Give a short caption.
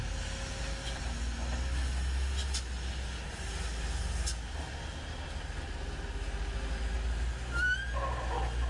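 Diesel engines of Hino 500 and Isuzu Giga dump trucks running as the trucks drive and manoeuvre on a dirt haul road, a steady low drone.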